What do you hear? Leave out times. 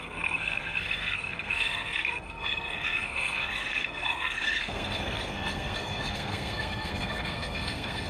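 A round puck whetstone scraping along the steel bit of a hatchet as the edge is sharpened.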